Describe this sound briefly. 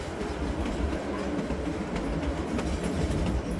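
GE 80-ton center-cab switcher's twin Cummins NTA-855 inline-six diesel engines running hard under load, pulling up a grade, heard from the locomotive's end platform. The wheels clatter steadily over the rail joints underneath.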